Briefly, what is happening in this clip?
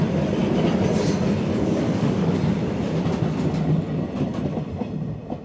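Freight train hauled by an Indian Railways WAG-9 electric locomotive rolling past.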